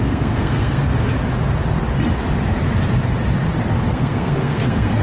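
Steady low rumble of street traffic and outdoor market background noise. A faint, thin high-pitched whine sounds for about two seconds starting just under half a second in.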